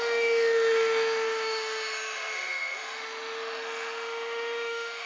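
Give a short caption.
Electric ducted-fan motor of a Durafly Vampire RC jet model whining steadily in flight.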